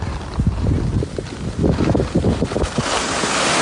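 Sliding downhill over packed, chopped-up snow: a run of irregular knocks and scrapes, then a rising hiss of wind and snow noise on the microphone near the end as speed picks up.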